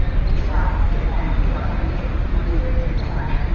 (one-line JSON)
{"title": "左營區埤東里, Kaohsiung City - Sitting in front of the square", "date": "2014-05-15 11:16:00", "description": "Sitting in front of the square, Birdsong sound, Hot weather, Tourist area, Traffic Sound", "latitude": "22.68", "longitude": "120.29", "altitude": "20", "timezone": "Asia/Taipei"}